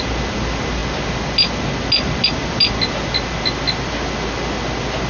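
CAJOE Geiger counter beeping once per detected count: short, high beeps at irregular intervals, a faint one early and about eight between one and a half and four seconds in. The tube sits beside a lit UVC lamp, counting at about 65 counts per minute, a little above background.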